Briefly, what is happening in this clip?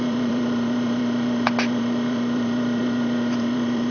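Electric pottery wheel motor running at a steady speed, a constant hum.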